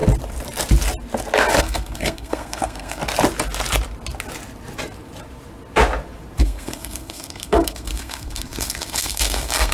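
Clear plastic shrink-wrap crinkling and tearing as it is pulled off a trading card box, in irregular rustles and short crackles. Near the end a foil card pack is torn open.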